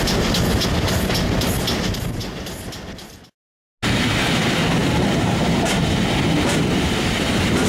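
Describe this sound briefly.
Railway carriage riding on a moving train, heard from the carriage window: wheels clicking over rail joints in a quick, regular clickety-clack over the running noise.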